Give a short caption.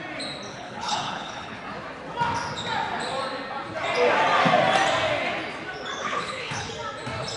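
Basketball game sound in a gymnasium: a basketball dribbling on the hardwood court amid indistinct shouts from players and spectators, echoing in the large hall.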